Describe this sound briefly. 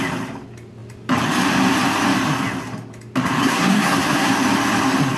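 Countertop blender run in short pulses, puréeing a liquid mandarin-and-onion dressing.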